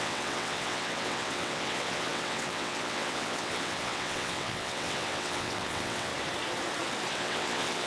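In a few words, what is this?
rain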